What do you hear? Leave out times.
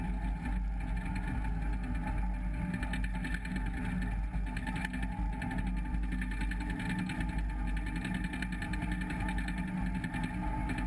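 John Deere 850J crawler dozer's diesel engine running steadily and loud under load as the machine pushes dirt with its blade.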